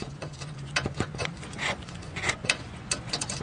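Irregular small clicks and scrapes of a rubber transmission-oil cooler hose being twisted and worked off its metal pipe on a Honda Civic radiator by hand, over a steady low hum.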